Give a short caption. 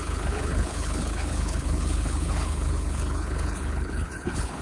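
Mahindra Arjun Ultra-1 555 DI tractor's four-cylinder diesel engine running steadily while pulling a rotary rake, a deep low rumble.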